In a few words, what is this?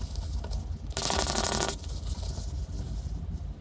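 cloth rubbing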